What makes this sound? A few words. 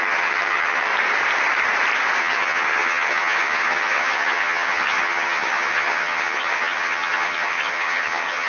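applause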